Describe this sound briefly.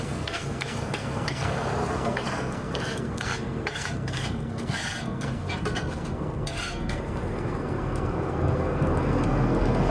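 Metal spatula scraping and chopping an egg mixture on a hot flat griddle (tawa) while it sizzles in oil, with many sharp clicks of the blade striking the griddle.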